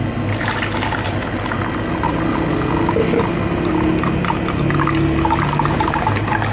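Blended garlic-and-ginger water pouring through a stainless steel mesh strainer and trickling and splashing into a bowl, with many small splashes and drips.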